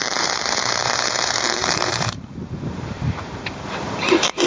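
90-amp Harbor Freight flux-core wire welder arc crackling as it runs a weld on steel square tubing, stopping abruptly about two seconds in. A couple of short crackling bursts of arc follow near the end.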